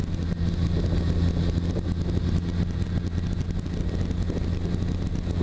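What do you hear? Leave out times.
Weight-shift trike's engine and pusher propeller running steadily in flight, a constant low hum with no change in power.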